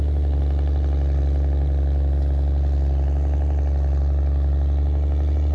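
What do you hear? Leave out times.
A large engine running steadily at constant speed, a deep, even drone with no change in pitch.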